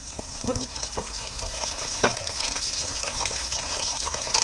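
A thin stream of water trickling and splashing onto the plastic grate of a newly installed kitchen drain gully, testing that it drains; a single knock about one and a half seconds in.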